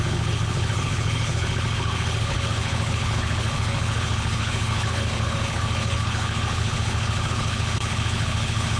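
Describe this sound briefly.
An engine running steadily at a sawmill.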